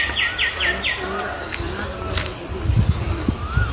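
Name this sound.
bird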